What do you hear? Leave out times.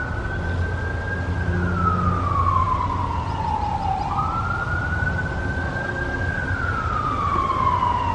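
An emergency-vehicle siren in its wail.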